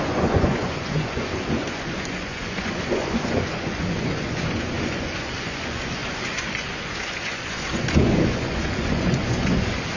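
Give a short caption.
Steady rain with rolling thunder.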